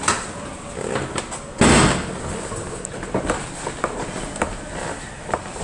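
Handling noise: fabric rubbing and knocking against a phone's microphone, with scattered clicks and a loud thump about one and a half seconds in, then another sharp knock near the end.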